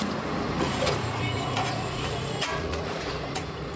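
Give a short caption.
Busy street background with a low vehicle engine hum and a few faint voices. Over it come a few sharp clinks of steel utensils as a ladle dips into a steel pot.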